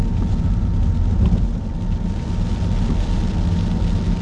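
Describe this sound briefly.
Car driving at highway speed, heard as steady road noise.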